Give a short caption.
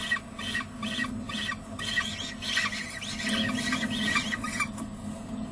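Peregrine falcon chicks begging at a feeding with rapid, repeated high squealing calls.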